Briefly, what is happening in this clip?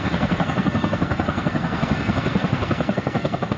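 Boeing CH-147F Chinook twin-engine, tandem-rotor helicopter running at close range: the steady, rapid beat of its two rotors over a thin, high turbine whine.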